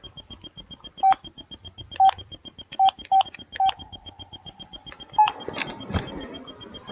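Smartphone keypad tones as a phone number is tapped in: five short, loud beeps at uneven intervals, then a fainter steady tone for about a second and a half, and another beep about five seconds in. Near the end comes a rustle of the phone being handled.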